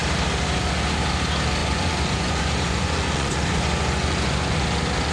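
Heavy engine idling steadily with a fast, even low pulse, most likely the passenger boat's engine running while it waits to depart.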